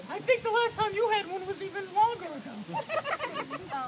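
A person's voice making high-pitched, wordless vocal sounds, the pitch sliding up and down.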